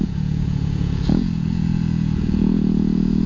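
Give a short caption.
Yamaha WR250X's 250 cc single-cylinder four-stroke engine breathing through an FMF Mega Bomb header and FMF Q4 silencer while riding. It pulls up through the revs again and again, its pitch rising and dropping back at each gear change.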